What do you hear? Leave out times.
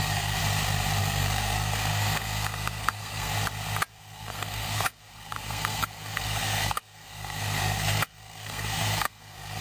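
Diesel engines of two Hattat farm tractors running steadily as they work across a field.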